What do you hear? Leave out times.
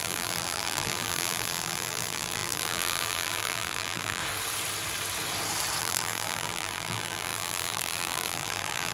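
Shredded chicken sizzling and frying in a pot while it is stirred with a wooden spoon.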